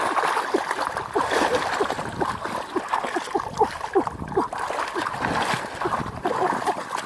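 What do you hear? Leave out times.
Hands and body splashing and sloshing through shallow muddy water, with gurgling, popping bubbles, as someone gropes in the mud for fish by hand.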